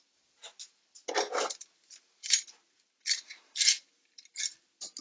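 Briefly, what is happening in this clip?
Metal clamps and jig parts clicking, clattering and knocking against a wooden block and the drill press table as the workpiece is re-clamped. The sounds come in scattered groups with pauses between.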